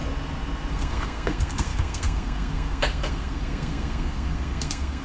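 Computer keyboard keys tapped in a few short bursts of typing, faint, over a steady low hum.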